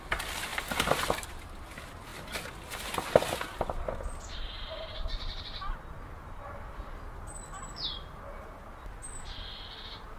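Leaves and twigs of a jasmine plant rustling as a cat scrambles through and out of it, with one sharp thump. Then several short, high bird chirps, one a quick falling whistle.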